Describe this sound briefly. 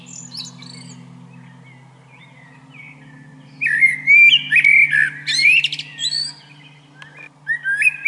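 Male common blackbird singing.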